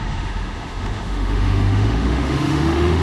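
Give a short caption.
Heavy diesel engines of a wheel loader and a tipper semi-truck running.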